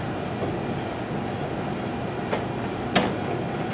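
Steady room noise throughout, with three sharp taps evenly spaced in the second half, the last two loudest.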